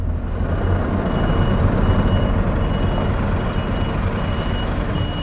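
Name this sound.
truck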